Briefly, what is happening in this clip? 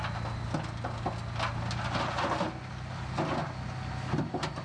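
Diesel engine of a heavy earthmoving machine running steadily, with scattered sharp knocks and clanks over it.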